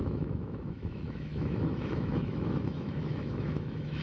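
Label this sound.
propeller aircraft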